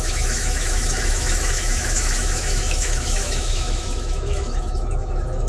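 Railcar toilet flushing: blue flush fluid rushes and hisses into the bowl, fading out about four and a half seconds in, over a steady low rumble.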